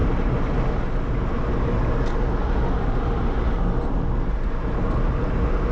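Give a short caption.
Suzuki Alto cruising on a sealed highway, heard from inside the car: steady engine and tyre road noise.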